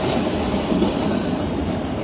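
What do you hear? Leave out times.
Freight train of autorack cars rolling past close by, a steady rumble of steel wheels on rail.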